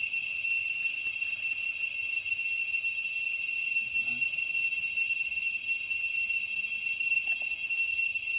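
A steady, high-pitched drone from a chorus of insects, holding unbroken at one level.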